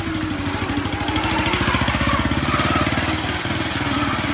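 Small motorbike engine running close by at low speed, growing louder toward the middle and easing off near the end.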